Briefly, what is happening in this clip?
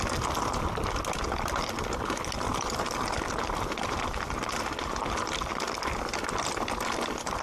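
Santa Cruz Bronson mountain bike rolling fast down a rocky dirt singletrack: tyres crunching over dirt and stones, with a constant irregular clatter of knocks and rattles from the bike.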